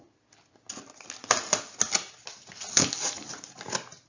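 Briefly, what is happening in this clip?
Packing tape being ripped off a cardboard box by hand, with the box's cardboard flaps scraping and rustling as they are pulled open. Irregular rips and rasps come in separate bursts.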